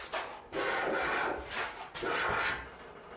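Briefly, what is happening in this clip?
Hand plane shaving the edge of an oak slab, a quick run of rasping strokes.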